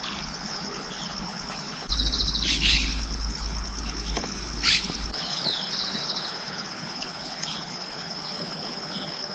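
Insects trilling steadily with a high continuous buzz, with a few short bird chirps. From about two to five seconds in, a low rumble with a few clicks.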